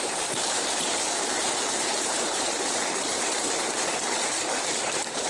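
Audience applauding, fading near the end.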